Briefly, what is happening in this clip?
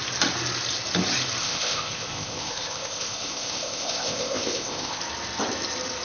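Pakoras deep-frying in hot oil in a kadai, a steady sizzle, while a perforated slotted spoon turns them over so the other side cooks, with a few light knocks of the spoon against the pan.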